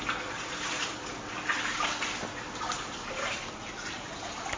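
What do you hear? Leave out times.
Washing up at a kitchen sink: water splashing and running, with utensils and dishes knocking irregularly.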